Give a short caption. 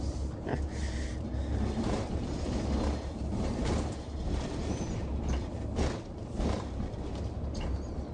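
Cab interior of an Irizar i6 coach on the move: a steady low engine and road rumble, with scattered knocks and rattles from the cab.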